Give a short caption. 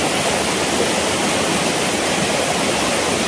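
Shallow stream running over rocks: a steady, unbroken rush of water.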